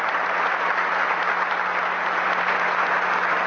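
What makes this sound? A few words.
crowd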